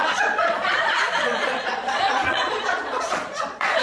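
People laughing and chuckling, with some voices mixed in. The sound breaks off abruptly near the end and louder voices start at once.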